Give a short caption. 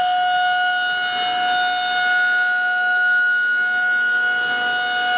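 Federal Signal 2001-SRNB rotating siren sounding the steady alert signal, a loud unwavering tone with no rise or fall in pitch, running on battery power. Its loudness swells and dips gently as the rotating horn sweeps around.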